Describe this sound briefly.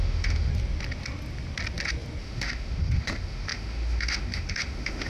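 Pigeons pecking dry cat-food kibble in a plastic tub: sharp, irregular clicks and rattles of beak on pellets and plastic.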